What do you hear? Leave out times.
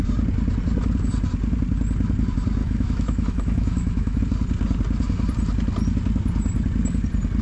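ATV engine running steadily at low revs while the quad rolls along a rough dirt trail.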